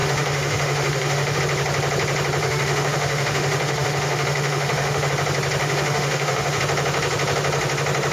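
A sailboat's motor running steadily with a fast, even pulse, driving the boat at cruising speed without being run hard.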